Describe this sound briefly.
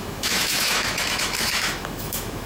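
A hand rubbing and smoothing a sheet of paper over the decoupage tissue on a stool seat: a few swishing strokes of paper rustle.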